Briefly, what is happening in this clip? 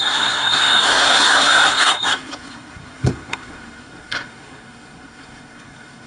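Cordless drill-driver spinning up to drive a screw-in traction stud into a rubber shoe sole.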